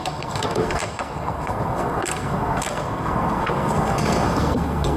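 A small ratchet clicking as it tightens the nut on a scooter turn signal's mounting stud, mixed with light taps of hands working the plastic front bodywork. There are several quick clicks in the first second, then scattered clicks, and a louder knock near the end.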